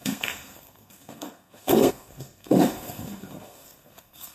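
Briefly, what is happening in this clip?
Cardboard packaging being ripped open and pulled apart by hand: a series of irregular tearing and crumpling noises.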